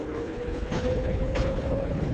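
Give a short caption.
Electric kick scooter riding over rough pavement: steady wind and road rumble with scattered knocks from bumps.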